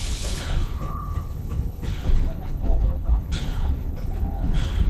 Steamers Descent from Torpantau, Merthyr Tydfil, Wales, UK - Steam Train
A narrow guage steam train makes the easy descent from the highest point on this railway in the Brecon Beacons National Park. The recorder and two mics are on the floor of the guard's van and the shotgun pointing along the length of the short train through an open doorway. There are glimpses of the Welsh accent and sounds of the train.
MixPre 3 with 2 x Rode NT5s + Rode NTG3. I always use omni capsules on the NT5s.